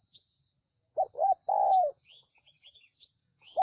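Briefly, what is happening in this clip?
Spotted dove cooing in short phrases of two or three coos.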